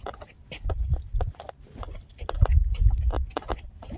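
Footsteps crunching on dry gravelly dirt, irregular clicks over a low rumble of wind on the microphone.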